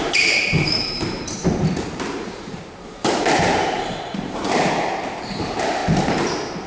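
Squash rally: the ball cracking off rackets and court walls at irregular intervals, each hit ringing in the enclosed court, with court shoes squeaking briefly on the wooden floor between shots.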